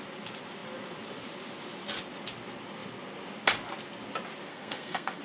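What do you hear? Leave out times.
A handful of light clicks and knocks from working the foam board with a hot knife.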